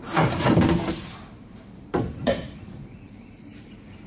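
Wooden knocks and rubbing as a wooden centerboard trunk is handled and tipped upright in a boat hull: a cluster of bumps in the first second or so, then two sharp knocks about two seconds in.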